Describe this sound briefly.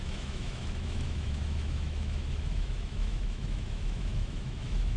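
Heavy rain drumming on a car's roof and windshield, heard from inside the moving car, over a steady rumble of tyres on the wet road.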